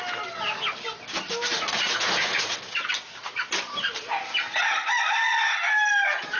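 Gamecocks in wire-mesh coops clucking and calling, with a drawn-out crow-like call about four and a half seconds in. A burst of rustling and knocking from about one and a half to three seconds in comes as the coops are handled.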